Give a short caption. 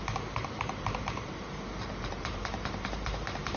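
Typing on a Tester68 mechanical keyboard fitted with retooled Cherry MX Black linear switches lubed with Krytox 205g0, lubed stabilizers and XDA keycaps: runs of quick keystrokes.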